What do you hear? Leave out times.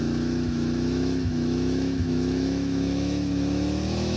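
1976 Lincoln Mark IV's 460 big-block V8 through straight-piped true dual exhausts, held at high revs in a long burnout.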